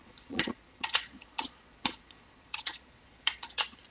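Typing on a computer keyboard: about a dozen irregularly spaced keystrokes as a short tag is typed.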